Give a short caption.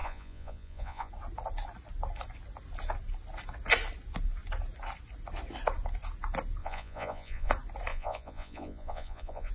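Baby macaque chewing and biting juicy fruit close to the microphone: quick, irregular wet smacks and crunchy clicks, with a louder snap now and then.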